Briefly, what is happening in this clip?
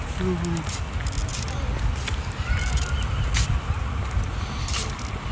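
Outdoor ambience of people talking faintly at a distance over a low steady rumble, with scattered light clicks.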